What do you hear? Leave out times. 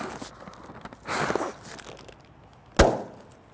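A brown paper bag crinkling in the hands.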